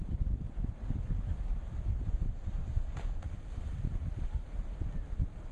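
Wind buffeting the microphone, a steady low rumble, over ocean surf on the rocks. Two brief sharp crackles come about three seconds in.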